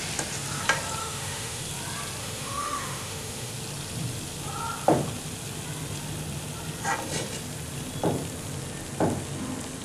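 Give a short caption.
A rose cookie (achappam) deep-frying in hot oil, sizzling steadily as it cooks until lightly brown after being flipped.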